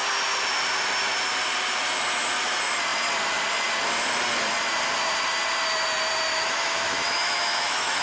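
DeWalt FlexVolt brushless battery chainsaw running at full speed with a rip chain, ripping lengthwise along the grain of a hard bloodwood log. It gives a steady high motor whine whose pitch wavers slightly as the chain bites into the wood.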